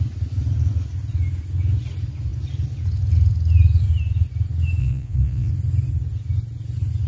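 Outdoor wind rumbling on the microphone, with a few faint short bird chirps about three and a half to four and a half seconds in over a steady high insect drone.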